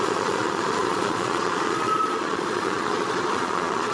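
Four radial piston engines of a B-17 Flying Fortress running at low power as the bomber taxis, a steady, rough throb. A short high squeal sounds about two seconds in.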